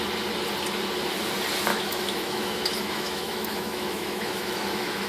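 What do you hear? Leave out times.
Water in a turtle tank sloshing and trickling in a few short spells, over a steady electrical hum from the tank equipment.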